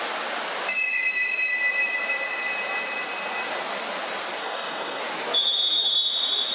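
Two long shrill whistle blasts over the echoing hubbub of an indoor pool hall: the first starts about half a second in and lasts about three seconds, the second is higher and starts near the end.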